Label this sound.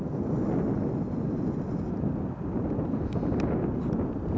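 wind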